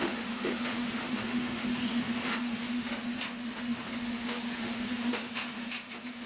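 Onions and marinara sauce sizzling in a frying pan on a gas range, with scattered clanks of the pan and utensils on the grate, over a steady low hum.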